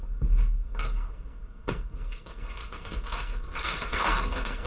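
Trading-card pack wrapper being crinkled and torn open by hand, a crackly tearing that grows loudest near the end, after two short sharp clicks in the first two seconds.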